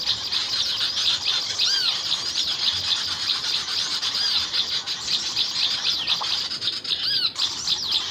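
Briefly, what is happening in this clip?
Dense, continuous high-pitched chirping of small birds, many short chirps overlapping without a break: a bird-call lure recording played from an MP3 speaker to draw birds to the trap sticks.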